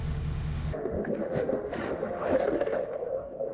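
A steady low boat-engine hum with wind noise for about a second, then a sudden switch to muffled gurgling and rushing of water recorded underwater, dull with the highs cut off, as the sinker and bait are towed through the sea.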